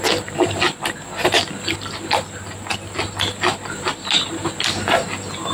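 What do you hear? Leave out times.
Close-up mouth sounds of a person chewing spaghetti with raw leafy vegetables.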